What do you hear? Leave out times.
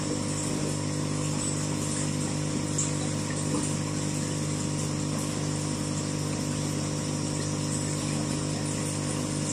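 Aquarium pump running with a steady hum of several low tones, over a soft wash of moving water with faint small ticks.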